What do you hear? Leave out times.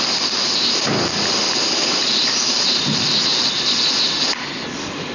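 TIG welding arc from a Withus MP-200S multi-process welder in argon mode, a steady hiss with a strong high buzz.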